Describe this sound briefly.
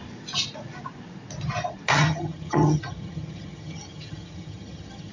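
A spatula knocking and scraping against a frying pan while stir-frying vegetables and chicken, in separate strokes.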